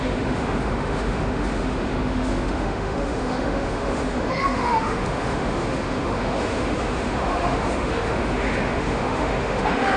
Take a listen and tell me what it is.
Soundscapes > Urban
Busy Railway Station - London
Busy railway station main area. Recorded in a national rail station in London. Featuring voices, ambient engines, slight wind, beeps from TFL card readers, people walking by.
London, field-recording, station, people, city, train, ambience, busy